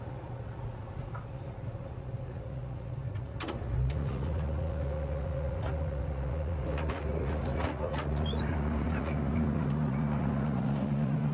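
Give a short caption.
A vehicle engine running steadily.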